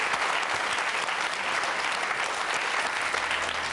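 Television studio audience applauding steadily, a dense patter of many hands clapping. A low steady tone comes in near the end.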